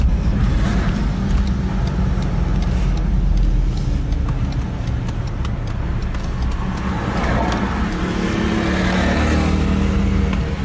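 Ford Ranger diesel pickup driving, heard from inside the cabin: a steady low rumble of engine and tyres on the road.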